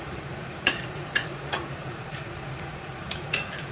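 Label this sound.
cutlery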